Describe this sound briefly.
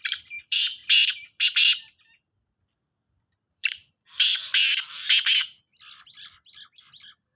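Black francolins calling.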